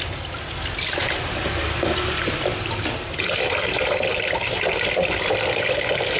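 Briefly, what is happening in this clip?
Tap water running and splashing into a stainless steel kitchen sink as a clear plastic food container is rinsed and scrubbed with a sponge, with occasional knocks and scrapes of handling.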